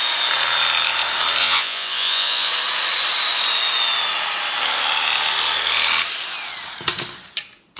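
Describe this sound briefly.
Electric carving knife running as it slices through a rump roast, a steady motor whine whose pitch sags each time the blade bites into the meat and recovers between cuts, several times over.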